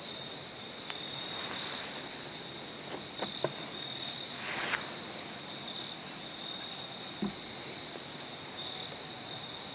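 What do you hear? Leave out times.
Crickets keep up a steady, high, slightly pulsing chorus.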